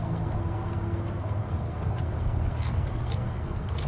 McCausland Ave, St. Louis, Missouri, USA - Old Route 66
On bank of River Des Peres Channel near Old Route 66
Missouri, United States, 16 April, 14:10